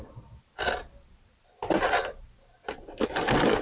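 Plastic DVD cases in sleeves rubbing and scraping against each other on a packed shelf as one is slid back into the row and the next is pulled out. The sound comes as a few short, faint rustles, about a second in and two seconds in, then a longer one near the end.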